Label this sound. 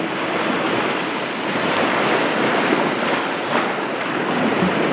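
ocean waves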